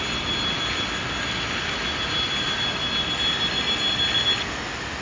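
Freight train of covered hopper wagons rolling past, a steady rumble of wheels on rails. Over it runs a thin, steady, high-pitched wheel squeal that cuts off suddenly near the end.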